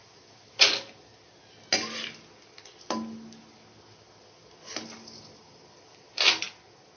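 Steel ladle scraping and clinking against a steel kadai as fried chana dal and dried red chillies are scooped out of the oil. There are about six separate scrapes, a second or so apart, and the first is the loudest.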